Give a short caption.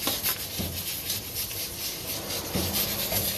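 Mutton karahi curry sizzling and bubbling hard in a steel karahi over a gas flame, with a metal spatula scraping and clinking against the pan.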